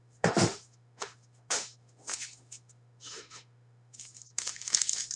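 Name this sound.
card pack wrapper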